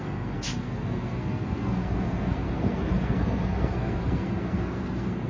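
Saijo Denki air conditioner condenser unit running with a steady hum and the rush of its plastic-bladed fan; a brief click about half a second in.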